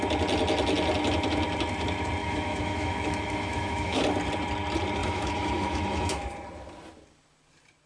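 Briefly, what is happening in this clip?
Bench pillar drill motor switched on and running with a steady hum.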